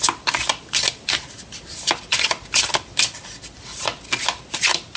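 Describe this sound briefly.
A deck of Sibilla fortune-telling cards being shuffled by hand.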